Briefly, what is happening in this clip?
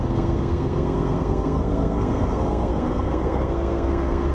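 Motorcycle engine under hard riding, its pitch climbing under acceleration and dropping back as the throttle closes, several times over, with heavy wind rush on the microphone.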